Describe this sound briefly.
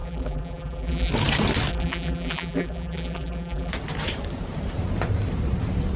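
Wood fire of dry sticks and dead leaves crackling, with sharp separate pops over a steady low rumble.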